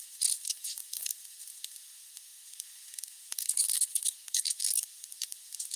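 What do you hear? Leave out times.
Scattered light clicks, taps and rustles from hands working on the underside of a turntable: handling wires, touching a meter probe to the metal chassis, and crinkling plastic parts bags.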